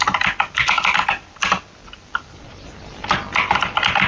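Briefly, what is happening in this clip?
Computer keyboard typing in quick runs of keystrokes.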